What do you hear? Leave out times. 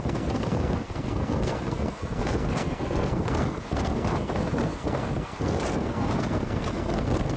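Loud wind rush buffeting the microphone held out of the side of a fast-moving express train, with the train's running noise on the rails beneath it.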